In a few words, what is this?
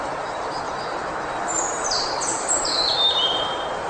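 waterfowl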